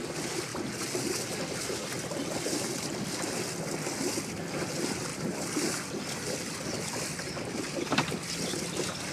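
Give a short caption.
Water sloshing and splashing as a push net is worked through shallow floodwater, with wind buffeting the microphone.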